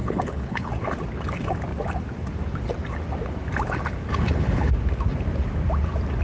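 Small splashes and water lapping as a dog wades through a shallow, reedy pond, with scattered light sloshing throughout. A low rumble of wind on the microphone runs beneath.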